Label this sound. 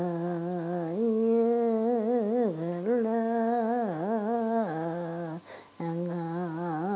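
humming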